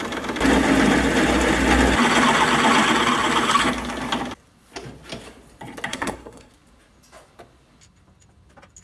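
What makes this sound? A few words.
power tool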